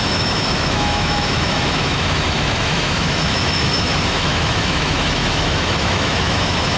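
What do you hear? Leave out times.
LNER A3 Pacific steam locomotive 60103 Flying Scotsman and its train of coaches running through the platform: a steady rolling noise of wheels on rail.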